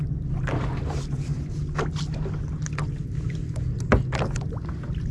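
Small fishing boat on the water: a steady low hum under scattered clicks and knocks, with a sharper knock about three and a half seconds in and another near the end.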